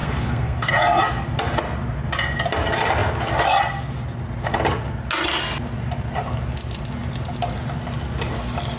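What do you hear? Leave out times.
A slice of French toast sizzling as it fries in a pan, with scattered short clicks and scrapes over the steady sizzle.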